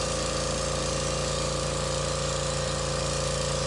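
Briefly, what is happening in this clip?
Norwood LumberPro HD36 portable bandsaw mill running steadily at full speed, its engine and band blade holding an even pitch as the head is pushed through a pine log.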